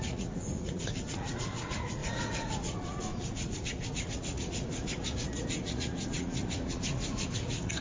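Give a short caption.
Fingers rubbing cream into the skin of the underarm, a fast, even, scratchy rubbing that keeps going without a break.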